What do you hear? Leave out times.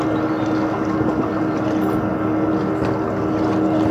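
A steady engine drone holding one even pitch throughout.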